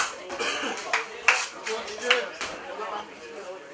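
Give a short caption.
People talking in the background, with about five sharp smacks scattered through.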